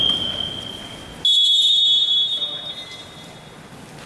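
Referee's whistle blown in two long blasts, the second slightly higher in pitch and fading out a little past the middle, signalling a stoppage in play in a basketball gym.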